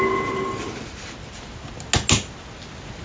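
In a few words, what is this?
click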